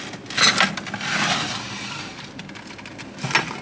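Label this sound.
handling noise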